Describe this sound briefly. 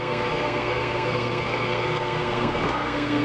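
Challenge EH3A three-head paper drill running, its motor giving a steady whirring hum with high, even tones.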